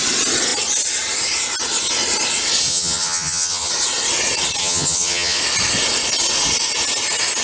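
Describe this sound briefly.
Long-handled gas torch flame hissing steadily as it heats the rusted cylinder-cover bolts of a steam locomotive to free them.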